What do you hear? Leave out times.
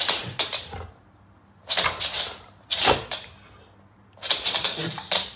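A small pump spray bottle squirted at a dog's nose, mixed with the dog's snorts. Five short hissing bursts with pauses between them.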